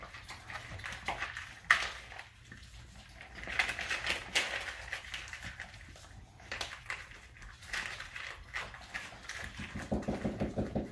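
Puppies eating and jostling at a food dish: irregular small crunching clicks and ticks of kibble being chewed and pushed about, with a low rumbling sound setting in near the end.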